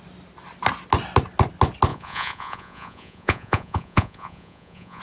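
Clear acrylic stamp block tapped down onto an ink pad to ink a rubber stamp: two quick runs of light knocks, about six and then, a moment later, about four.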